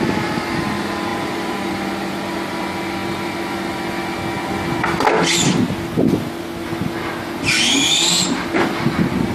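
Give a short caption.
Forklift working a sideshifting, revolving multi-purpose clamp.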